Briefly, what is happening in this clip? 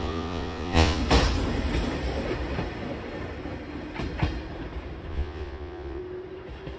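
JR Kyushu 819-series DENCHA battery-electric train rolling past and pulling away, its wheels knocking over rail joints.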